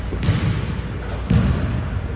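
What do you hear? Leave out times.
A basketball bouncing on a hardwood gym floor.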